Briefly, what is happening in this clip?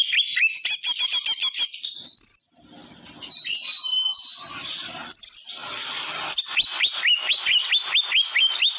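Green leafbird (cucak ijo) singing loudly in long runs of rapid, evenly repeated sharp notes, the staccato 'ngentrok' style, broken by a few short pauses.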